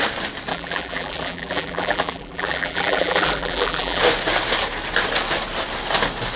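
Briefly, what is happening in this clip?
Thin plastic packaging bag crinkling and rustling as it is pulled off a blender's plastic jug.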